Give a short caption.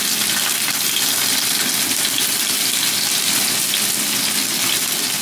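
Dusted, peppered crocodilefish fillets frying in an oiled pan.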